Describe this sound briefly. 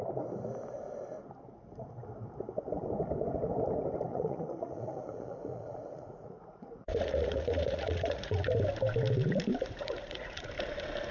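Underwater ambience picked up by a camera under water on a coral reef: a steady, muffled water noise with scattered faint clicks.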